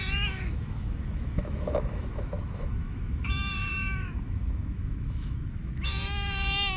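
A cat meowing three times, short calls with the last one the longest at about a second, over a steady low rumble.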